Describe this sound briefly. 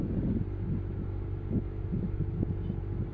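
A steady low drone of an idling engine, with irregular low bumps from wind or handling on the microphone.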